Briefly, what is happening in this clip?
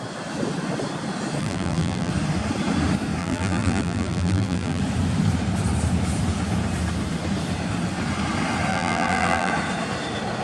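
Union Pacific intermodal freight train's double-stack container well cars and trailer-carrying spine cars rolling past: steady wheel-on-rail noise.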